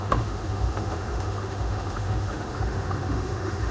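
Bolognese sauce simmering in a frying pan, a steady fine bubbling over a low steady hum, with one short clink just after the start. The sauce is almost done, no longer watery.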